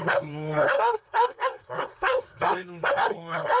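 Large blue bulldog barking over and over, about three barks a second, mixed with short drawn-out pitched calls.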